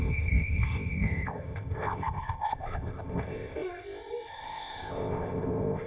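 People screaming as they drop from a bridge on a rope swing: one long high scream that cuts off a little under one and a half seconds in, then a second long scream from about three and a half seconds in, with wind rushing over the camera microphone during the fall.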